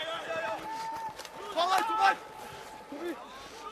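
Men's voices shouting and calling out on a rugby field, quieter than the commentary: short calls, one held briefly about a second in and a cluster of shouts around two seconds in.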